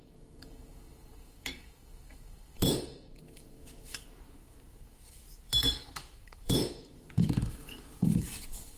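Ball-peen hammer tapping a punch to flatten the domed Welch plug in the cast carburetor throttle body, expanding it to seal the bushing bore. Four sharp metallic taps, each with a short ring, the first one faint. A couple of duller knocks come near the end.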